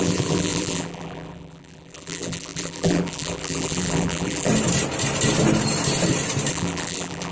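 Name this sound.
sewing machine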